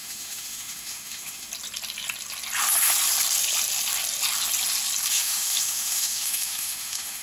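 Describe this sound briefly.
Corn tortilla frying in hot oil in a skillet, a steady sizzle.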